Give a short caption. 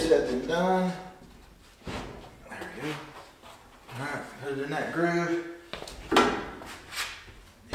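Thick plywood wall panel knocking and thudding against wooden framing as it is pushed and worked into a groove, about a dozen sharp knocks spaced unevenly.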